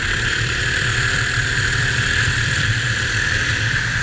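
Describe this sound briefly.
Sealed Predator 212cc single-cylinder four-stroke kart engine running hard at racing speed, heard from onboard with wind on the microphone.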